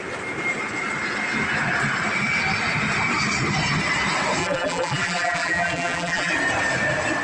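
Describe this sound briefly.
Airbus A321neo jet on final approach: a steady rush of jet engine noise that grows louder as the aircraft nears.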